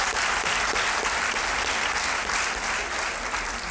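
Audience applauding, with one person's claps standing out sharply at about three a second; the applause dies away near the end.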